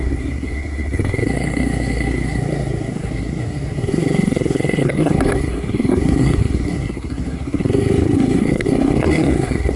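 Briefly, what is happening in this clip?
Enduro dirt bike engine running and revving up and down over rough ground, with frequent clattering knocks from the bike.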